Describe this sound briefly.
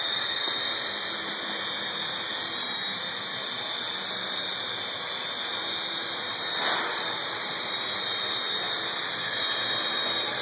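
Small coaxial electric RC helicopter flying: a steady high-pitched whine of its little electric motors and spinning rotors.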